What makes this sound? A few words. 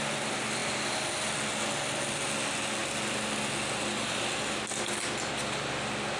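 foam scraping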